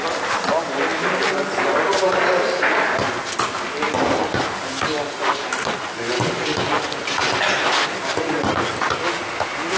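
A football being kicked and juggled on an artificial-turf pitch: a run of irregular sharp thuds of foot on ball, closer together from about three seconds in. Faint voices sit in the background.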